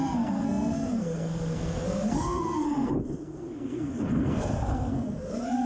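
Brushless motors of a 5-inch FPV freestyle quadcopter (T-Motor F40 III 2600 Kv) spinning tri-blade props: a whine whose pitch rises and falls continually with the throttle. It dips and turns ragged for about a second near the middle.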